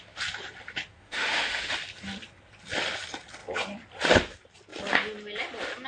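Clear plastic garment bags rustling and crinkling as they are handled, with a sharp thud about four seconds in.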